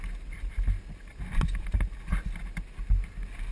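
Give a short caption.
Downhill mountain bike ridden fast over a dirt trail: rushing wind on the helmet camera's microphone, tyre noise and the bike knocking and rattling over bumps.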